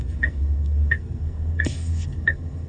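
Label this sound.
turn signal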